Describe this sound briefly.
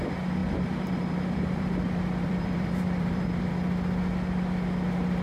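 GO Transit bilevel commuter train standing at the platform, giving a steady low hum.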